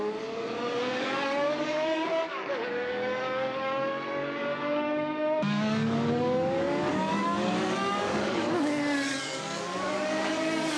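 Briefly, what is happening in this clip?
Jaguar XJR-8/XJR-9 Group C race cars' naturally aspirated 7.0-litre V12 engines at full throttle, several cars in turn. The engine notes climb in pitch, break at each gear change and climb again, and fall away as the cars pass by.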